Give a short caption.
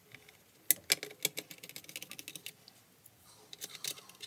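Hands working on a 3D-printed plastic handheld case.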